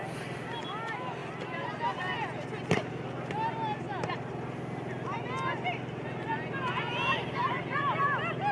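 Scattered short shouts and calls from players and sideline voices across an outdoor soccer field, over a steady low hum, with one sharp thump about two and a half seconds in.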